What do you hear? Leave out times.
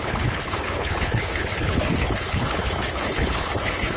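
Farm tractor engine running steadily as it pulls a loaded trolley along a field path.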